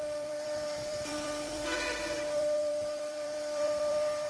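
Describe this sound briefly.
CNC router spindle whining at a steady high pitch while its bit carves a relief pattern into a wooden board.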